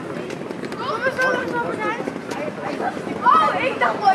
Lively street ambiance into one of the main commercial street of the center of Amsterdam.
Amsterdam, Netherlands, 28 March 2019